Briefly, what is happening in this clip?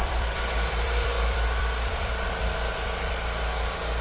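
Boat's inboard diesel engine running steadily, a deep drone with a constant hum, heard from inside its machinery room.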